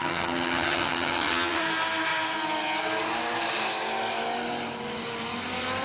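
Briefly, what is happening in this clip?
Drift cars' engines held at high revs while sliding.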